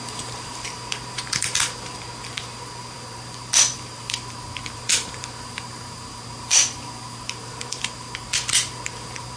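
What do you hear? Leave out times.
1920s Best Universal 4-pin interchangeable-core brass padlock being locked and unlocked with its key several times.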